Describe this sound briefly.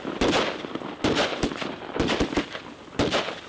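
Consumer firework batteries firing.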